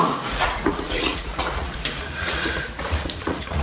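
Short, irregular knocks and scrapes of hands and food against ceramic plates as two eaters scoop starch and meat from them, with murmuring voices behind.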